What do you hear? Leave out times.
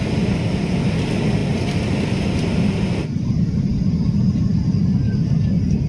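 Steady jet airliner cabin noise heard from a passenger seat: a deep, even rumble of engines and airflow.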